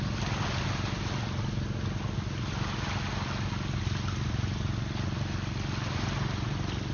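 Seashore ambience: gentle waves lapping under a steady wind, with a continuous low rumble.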